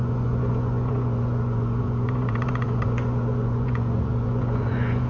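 Steady low electrical hum of room tone under a quiet draw on a dab vape pen. There is a short run of faint crackling about halfway through and a soft breath near the end.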